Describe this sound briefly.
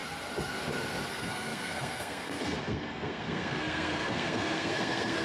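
Electric commuter train running slowly alongside the platform.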